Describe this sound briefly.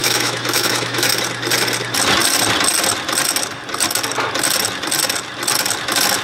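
Shoe-repair work on leather in short cuts. First a finishing machine runs along a boot's welt over a low motor hum.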